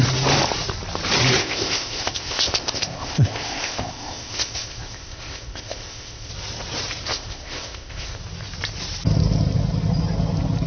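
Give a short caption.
Outdoor forest sounds: a steady high hiss with scattered clicks, rustles and a few short voice-like sounds.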